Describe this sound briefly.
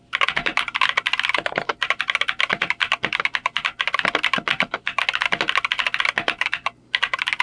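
Fast typing on a mechanical keyboard with Novelkeys x Kailh Cream linear switches, MT3 dye-sub PBT keycaps and an FR4 plate in an aluminium case: a dense clatter of keystrokes with a few brief pauses.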